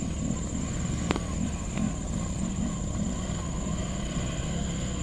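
Motorcycle engines running as the bikes ride toward the camera on a rocky dirt road, with a truck engine farther off, heard as a steady low rumble. One sharp click about a second in.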